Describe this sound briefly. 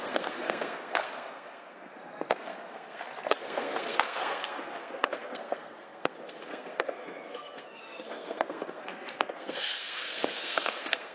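Fireworks: mortar shells and Roman candles going off in a dense, continuous stream of bangs and crackles.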